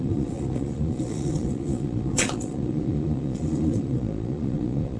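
A single sharp click about two and a half seconds in, from handling a clogged plastic acrylic paint bottle, over a steady low room hum.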